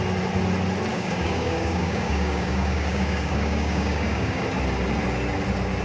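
Kubota rice combine harvester running steadily as it cuts standing rice: a continuous engine and machinery drone.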